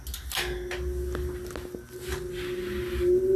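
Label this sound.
box fan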